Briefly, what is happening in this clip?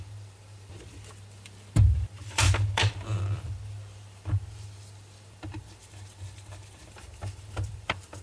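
Irregular clicks, taps and knocks from a wooden-cased wall clock being handled.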